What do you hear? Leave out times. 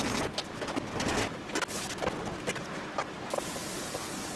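Hands preparing vegetables at a cutting board: pulling apart bok choy, peeling leeks and onions. Scattered sharp clicks and knocks of the vegetables and knife against the board and bowl, over a steady low hum.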